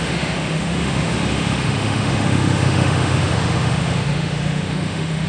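Steady low rumble of a motor vehicle engine running, a little louder around the middle.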